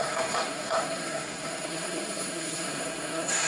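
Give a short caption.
CNC router spindle milling a metal plate.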